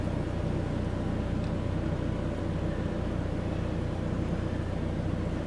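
Forklift engine running steadily with a low, even drone as it lifts a boat's rudder into place.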